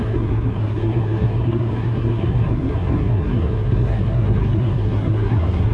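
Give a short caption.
Mercedes-Benz Actros truck's diesel engine running as the truck drives slowly, heard from inside the cab as a steady low drone.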